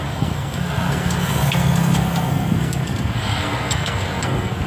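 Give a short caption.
Low motor-vehicle rumble that swells and fades several times.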